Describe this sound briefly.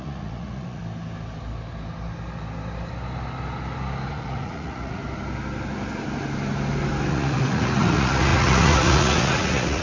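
Road vehicles passing close by on a street, each one swelling and fading with engine hum and tyre noise.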